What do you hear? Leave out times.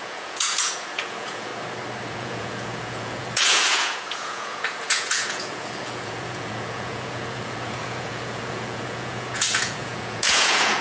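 Rifle shots on a small indoor range.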